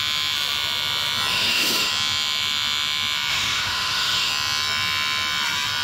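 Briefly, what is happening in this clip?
Small electric pet hair trimmer running steadily with a high-pitched buzz, its pitch wavering slightly now and then, as it trims the fur on a cat's paws.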